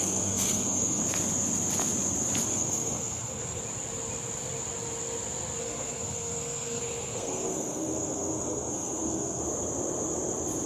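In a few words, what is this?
insects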